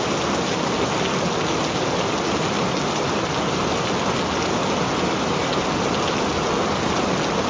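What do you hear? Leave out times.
Steady rain falling on a flooded paved surface, drops splashing into standing water, at an even level throughout.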